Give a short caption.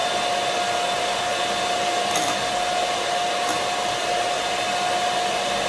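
Electric hand mixer running steadily, its beaters whipping instant cappuccino, sugar and hot water in a glass into dalgona foam that is starting to thicken. It makes a continuous motor whine with one steady high tone.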